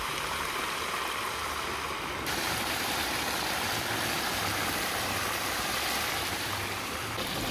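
Chicken pieces deep-frying in hot oil in a disco pan, a steady loud sizzle with a low rumble underneath. The sizzle gets louder about two seconds in and eases a little near the end.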